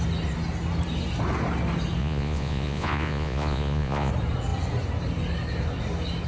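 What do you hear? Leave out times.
Alligators thrashing in shallow water for food, giving short splashes at irregular intervals over a steady low hum.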